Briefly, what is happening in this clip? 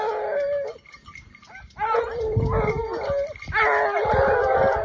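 A pack of Ariégeois scent hounds baying on a wild boar, giving drawn-out, wavering howls in spells.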